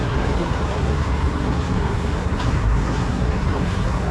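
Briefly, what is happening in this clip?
City street traffic: a steady wash of vehicle noise.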